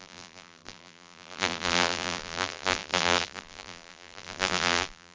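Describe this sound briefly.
Crackling static from an analog FPV video receiver as the radio link breaks up.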